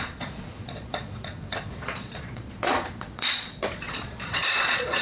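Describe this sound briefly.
Light tent frame tubes clinking and rattling together as they are handled.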